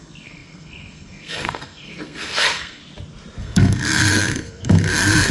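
Fishing reel and reel-winder spindle being turned and handled by hand: faint handling sounds, then two stretches of mechanical whirring about a second long each, starting about three and a half seconds in.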